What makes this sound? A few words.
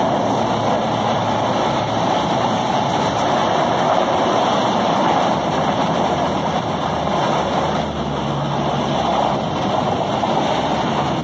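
train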